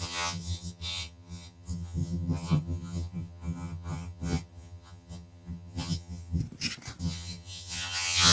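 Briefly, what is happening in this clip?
Sheets of printed paper rustling and crinkling in the hands as they are handled and flipped through.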